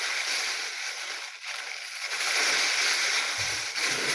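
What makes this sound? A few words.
plastic bag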